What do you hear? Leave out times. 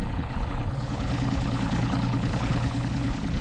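Mercury Optimax 200 HP two-stroke V6 outboard running steadily at cruising speed, with rushing wind and water noise as the bass boat runs across choppy water. A few brief sharp knocks from the hull hitting waves.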